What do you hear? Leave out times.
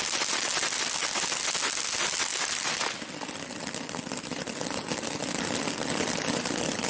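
Firework ground fountains spraying sparks with a steady hiss and crackle.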